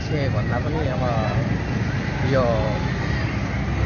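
A man talking in short phrases over the steady low rumble of passing street traffic.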